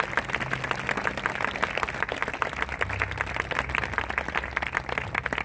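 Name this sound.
applause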